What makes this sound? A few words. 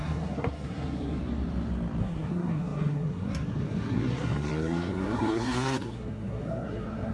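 race car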